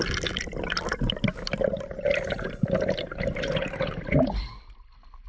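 Underwater water noise on a diving camera: bubbling, gurgling and crackling as the freediver swims up toward the surface, with a louder gush about four and a half seconds in before it quietens.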